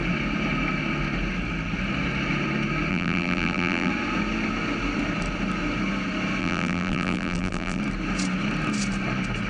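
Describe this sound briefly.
Dune buggy engine running steadily under load while driving at speed over sand, its pitch rising and dipping slightly a few times as the throttle changes.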